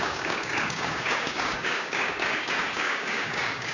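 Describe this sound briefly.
Audience applauding.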